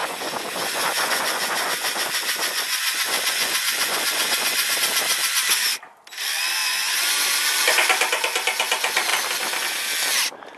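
Cordless drill driving roofing screws through a steel ridge cap, in two runs with a short break about five and a half seconds in. The second run turns into a rapid, even pulsing near its end.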